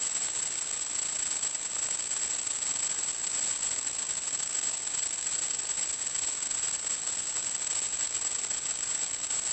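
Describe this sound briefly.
Steady static hiss from the analog FPV video link's audio, with a thin, high, unchanging whine over it; no motor sound comes through.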